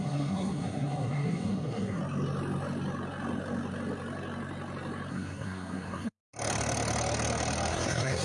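Mahindra 585 DI XP Plus tractor's four-cylinder diesel engine running steadily while its hydraulic tipper trolley is raised to dump the load. After a short break in the sound about two-thirds through, the engine runs louder and harsher as the tractor drives across the field, rising in pitch near the end.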